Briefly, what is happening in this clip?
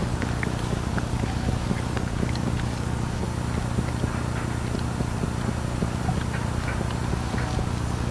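Steady hiss and low hum from an old home-video camcorder recording, with faint scattered clicks and scuffs as a small dog moves about on gravel.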